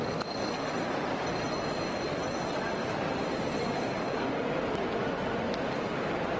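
Loud, steady din of a busy airport arrivals hall, with indistinct voices mixed in.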